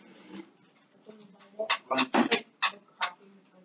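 A quick run of about six short, sharp clicks starting about two seconds in: the clicky sound of a Jolly Rancher hard candy.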